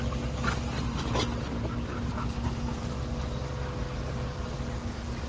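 Dogs at play, one giving a few short, high whines in the first few seconds, over a steady low hum.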